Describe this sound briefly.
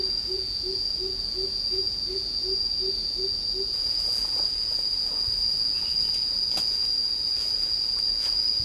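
Insects droning outdoors: one steady high-pitched buzz that holds unchanged throughout.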